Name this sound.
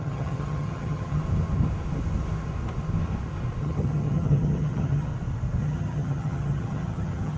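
diesel engine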